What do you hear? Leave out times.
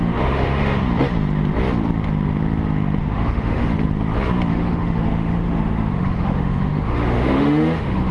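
Honda CRF250R's 250cc single-cylinder four-stroke engine revving hard as the dirt bike accelerates and shifts up.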